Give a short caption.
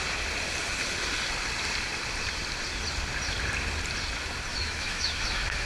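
Water rushing and splashing down a body water slide around a rider sliding feet-first, heard close up from a body-mounted action camera. Several sharp knocks cut through it.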